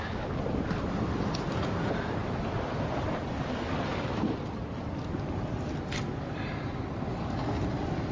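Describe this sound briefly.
Surf washing against a rock, with wind on the microphone. Several sharp clicks and knocks of green-lipped mussel shells as they are pulled by hand from the rock.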